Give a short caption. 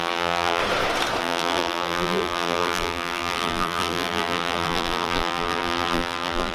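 Model train running on a layout: the small electric motor whirs and the wheels click faintly over the track, over a steady background noise.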